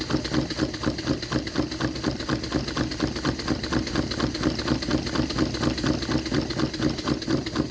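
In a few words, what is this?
model steam engine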